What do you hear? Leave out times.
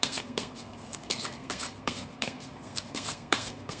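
A deck of tarot cards being shuffled by hand.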